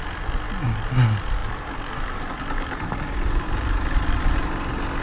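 Small motorcycle engine running steadily on the move, a low rumble with road and wind noise.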